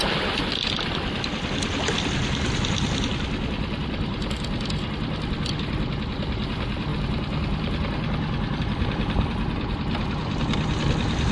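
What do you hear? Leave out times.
Mercury outboard motor on a small skiff running steadily at low speed.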